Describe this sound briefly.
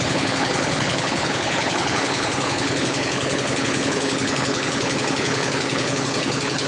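Rock-boring machine drilling horizontally into hard rock, a rapid, unbroken hammering with a steady hum beneath it.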